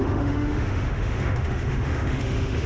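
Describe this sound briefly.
Wind buffeting the microphone at riding speed, the loudest sound, over a Honda CBR600's inline-four engine.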